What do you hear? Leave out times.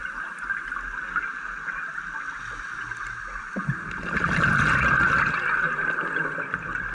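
A scuba diver breathing through a regulator underwater.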